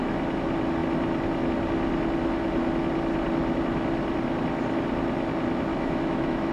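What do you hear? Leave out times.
Steady hum of bench test equipment running, a constant low tone over an even fan-like hiss.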